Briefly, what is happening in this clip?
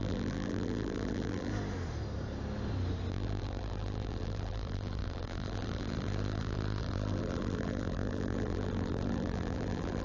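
Can-Am ATV's V-twin engine being ridden hard, revving up and dropping back again and again as the rider accelerates and eases off.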